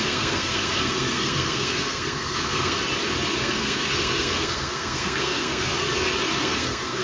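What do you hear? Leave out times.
Water running steadily from a tap into a bathroom washbasin while hands scrub the bowl.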